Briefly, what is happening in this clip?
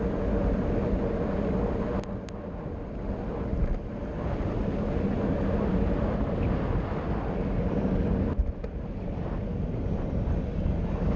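Wind rushing over the microphone during a fast downhill descent, with a steady road-noise hum underneath.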